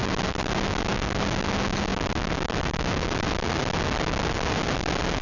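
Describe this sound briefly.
Race car engine running at speed, its note holding fairly steady with small rises and dips, under a heavy roar of wind noise.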